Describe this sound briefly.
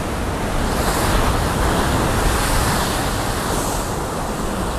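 Ocean surf breaking and washing around coastal rocks.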